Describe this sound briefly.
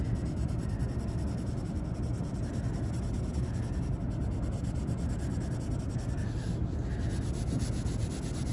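Graphite pencil shading on paper: repeated back-and-forth hatching strokes scratching across the sheet.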